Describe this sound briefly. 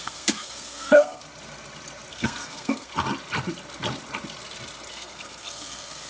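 A person coughing, spluttering and spitting in short sharp bursts at irregular intervals after swallowing cinnamon and chili powder, over a steady rush like running tap water.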